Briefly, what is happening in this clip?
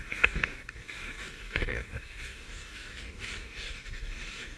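Snowboard sliding down a groomed run, its base and edge hissing and scraping over the snow.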